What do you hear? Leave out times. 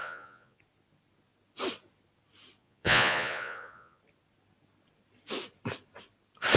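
A person's breath sounds.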